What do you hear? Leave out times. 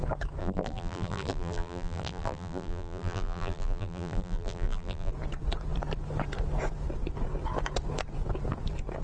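Close-miked eating sounds: many sharp wet mouth clicks and smacks while a person eats a soft chocolate cream dessert by the spoonful.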